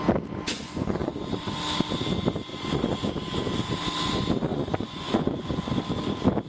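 Heavy rotator tow truck's diesel engine running steadily during a recovery, with a thin steady whine and a few knocks, about half a second in.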